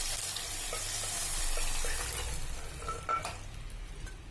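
Thin cooked toor dal poured into a hot steel kadai of sautéed onion, tomato and brinjal, sizzling as it hits the pan. A flat steel spatula stirs and scrapes through it, with a sharp tap against the pan about three seconds in.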